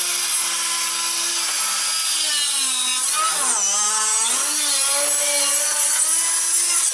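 Handheld electric saw cutting into the side of a plastic drum. The motor whines steadily, then drops and wavers in pitch for a second or so about two and a half seconds in as the blade bites into the plastic. It picks back up and winds down near the end.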